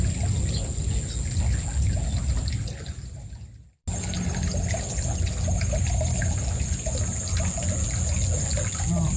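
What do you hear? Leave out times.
Shallow stream trickling over rocks.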